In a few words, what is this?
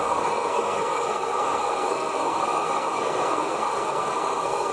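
stationary engine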